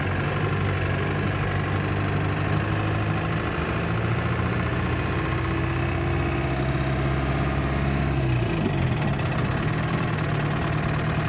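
Engine of a 4x4 off-road truck heard from inside the cab, running steadily along a dirt track. The engine note shifts about eight and a half seconds in.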